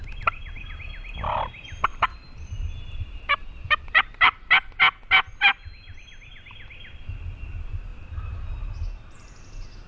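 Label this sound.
wild turkey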